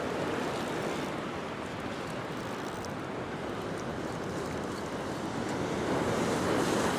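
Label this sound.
ocean waves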